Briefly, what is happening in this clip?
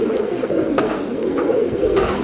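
Caged fancy pigeons cooing, many low calls overlapping continuously, with scattered short clicks.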